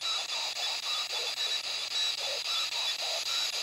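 P-SB11 dual-sweep ghost box radio scanning through stations: steady static hiss over a constant high whine, chopped every fraction of a second by brief snatches of sound as the sweep jumps from channel to channel.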